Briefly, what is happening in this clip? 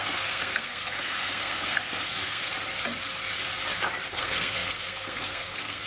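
Sliced shallots and chopped chilies sizzling in hot oil in a stone-coated wok, stirred with a spatula. There is a steady frying hiss, with a few light scrapes and taps of the spatula against the pan.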